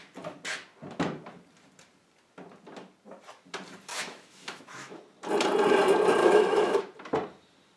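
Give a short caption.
A large oak drop-leaf table being shoved across a concrete floor and its leaves raised. Wooden feet scrape and drag in several spells.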